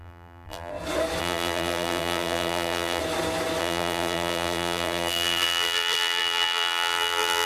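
Bandsaw switched on with a click about half a second in, then running steadily. From about halfway it grows louder, with a higher whine, as its narrow blade begins cutting into the wooden board.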